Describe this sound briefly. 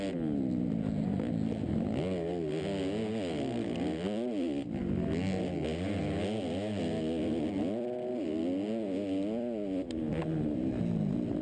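Onboard sound of a four-stroke motocross bike's engine on a practice lap, the revs climbing and dropping over and over as the throttle is worked and the gears are shifted through corners and jumps.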